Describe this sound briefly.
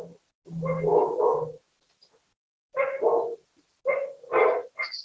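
A dog barking repeatedly in separate bursts, each cut off by silence.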